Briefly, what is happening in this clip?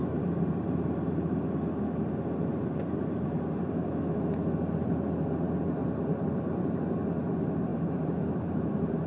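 Steady jet airliner cabin noise on the landing approach, heard inside the cabin: a constant engine drone with rushing airflow and a few steady humming tones, the landing gear extended.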